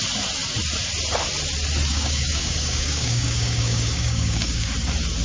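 Marinated goat legs sizzling on a charcoal grill over glowing coals, a steady hiss. A low steady hum comes in underneath about a second in, and there are a couple of faint ticks.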